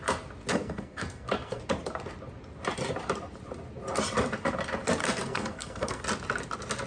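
Metal and plastic kitchen utensils clinking and clattering against each other and the drawer's utensil rack as they are handled and lifted out. Scattered clinks at first, then a busy run of rattling about two and a half seconds in.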